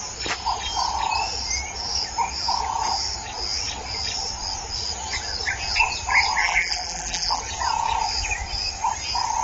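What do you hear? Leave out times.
Crickets and birds.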